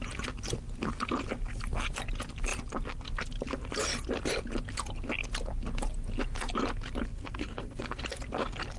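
Close-miked mukbang eating sounds of a person chewing soft boiled octopus: a steady run of irregular mouth clicks.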